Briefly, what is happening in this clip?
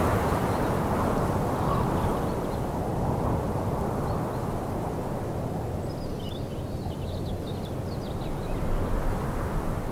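Rural outdoor ambience.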